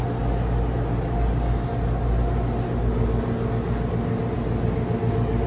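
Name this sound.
air conditioner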